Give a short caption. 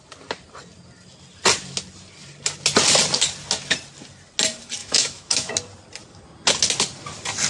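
Dry oil palm fronds and vegetation rustling and crackling in repeated bursts, with sharp clicks and snaps between them.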